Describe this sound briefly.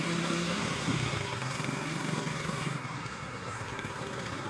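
Outdoor background noise.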